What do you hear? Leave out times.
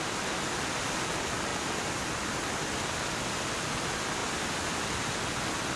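Steady, even hiss with no tones or voices in it.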